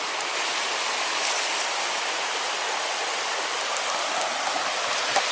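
A river rushing: a steady, even hiss of flowing water, with a few faint clicks near the end.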